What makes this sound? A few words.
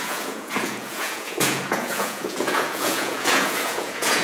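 footsteps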